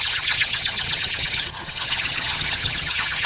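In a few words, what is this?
sandpaper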